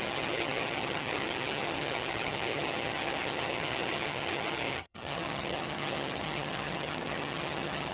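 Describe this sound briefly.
A steady rush of flowing water, like a stream or small waterfall.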